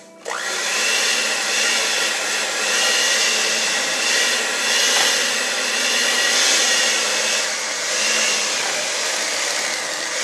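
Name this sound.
electric mixer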